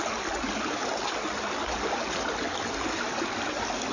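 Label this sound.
creek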